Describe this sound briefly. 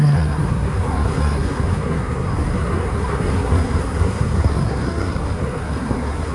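Honeybees buzzing at a wooden hive entrance as foragers fly in and out.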